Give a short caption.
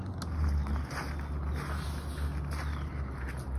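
A paddlefish snagged on a heavy rod is fought and reeled in.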